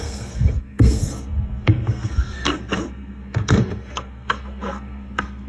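Toys and objects being handled and set down on a tabletop: a string of irregular knocks and clicks, among them a plastic building block placed on a board book.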